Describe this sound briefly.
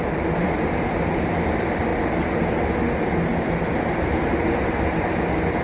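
Steady low machinery rumble with a constant hum, unchanging throughout.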